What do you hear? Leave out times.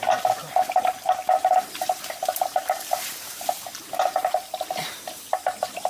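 Hands sloshing and scooping in shallow muddy water, with scattered wet clicks and splashes, over a rapid pulsing trill at one steady pitch that comes in short runs.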